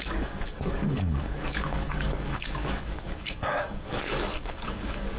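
Close mouth sounds of someone biting into and chewing raw marinated scallop, a dense run of irregular wet smacks and slurps.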